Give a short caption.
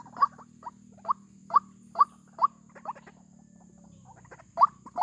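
White-breasted waterhen calling.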